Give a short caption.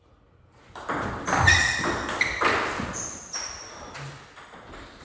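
Table tennis rally.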